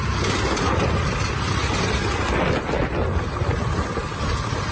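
Swaraj 855 tractor's three-cylinder diesel engine running steadily as the tractor drives along, with wind buffeting the microphone.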